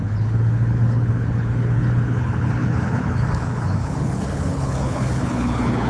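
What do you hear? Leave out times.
Road traffic: several cars passing one after another, with a Skoda 14Tr17/6M trolleybus approaching.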